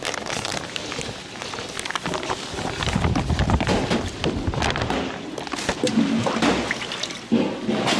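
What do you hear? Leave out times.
Liquid sloshing and pouring, with frequent short clicks and knocks.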